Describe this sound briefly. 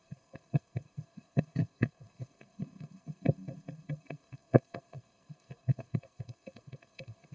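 Irregular clicks and knocks of handheld cupping cups with valve tops being placed, moved and lifted on a person's back.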